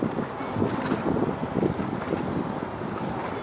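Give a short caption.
Wind buffeting the microphone in uneven gusts, over a faint wash of open water.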